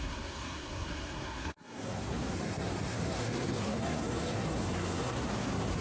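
Ocean surf breaking on a sandy beach, a steady rushing noise. It drops out for an instant about one and a half seconds in, then returns and grows a little louder.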